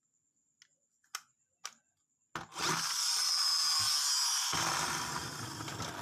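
A few light plastic clicks, then about two and a half seconds in, the mechanism of a plastic toy dump truck whirring loudly and steadily for nearly four seconds, deepening about halfway through and cutting off suddenly near the end.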